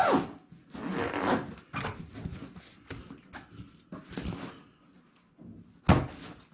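Zipper on a packed fabric carry bag being pulled closed in a few long strokes, followed by handling rustles and small knocks, then one sharp thump near the end.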